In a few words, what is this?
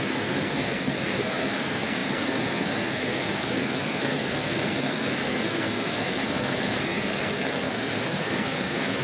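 stream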